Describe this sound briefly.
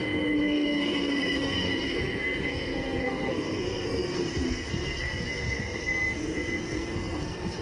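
Southern Class 377 Electrostar electric multiple unit running past while slowing for the station. A whine falls steadily in pitch as it brakes, over a running rumble and a steady high wheel squeal.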